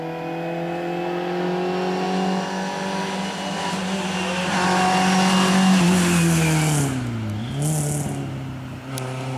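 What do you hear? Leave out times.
Group A rally cars on a hill climb, one after another, engines revving hard with the pitch climbing and falling back.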